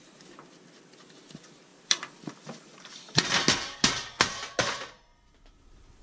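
Household knocks and clatters: a single click about one and a half seconds in, then about five sharp knocks in quick succession a little past the middle.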